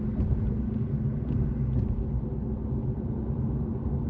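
Steady low rumble of road and engine noise inside a moving car's cabin, with a steady hum running under it.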